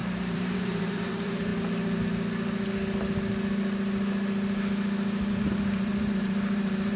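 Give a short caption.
A steady, low engine-like drone holding one pitch with an overtone.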